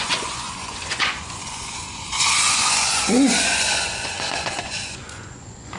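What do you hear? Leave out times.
Diced Spam sizzling and crackling in a hot stainless steel cup over an alcohol stove.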